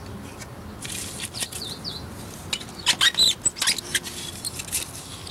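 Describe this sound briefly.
Canon photocopier being smashed and pulled apart.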